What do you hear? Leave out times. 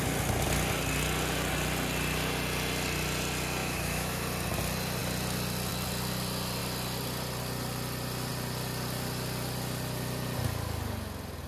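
Small gas engine of a Craftsman Trac-Plus track-drive snowblower running steadily as the machine is driven on its tracks.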